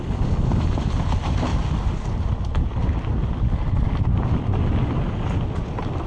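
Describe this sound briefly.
Mountain bike descending rocky singletrack, heard from a helmet camera: wind rumbling on the microphone, tyres crunching over rocks and dry leaves, and the bike rattling and knocking over the bumps, with a few sharper knocks.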